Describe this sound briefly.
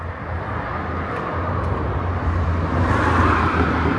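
A vehicle passing by.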